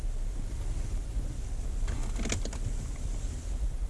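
A Jeep's engine idling while the vehicle stands still, heard from inside the cabin as a steady low rumble. A short, faint sound comes a little past two seconds in.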